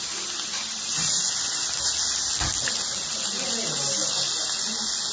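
Venison slices and vegetables sizzling on a hot griddle: a steady hiss, with a short low thud about halfway through.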